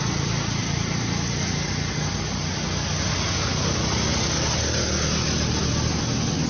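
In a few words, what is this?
vehicle engine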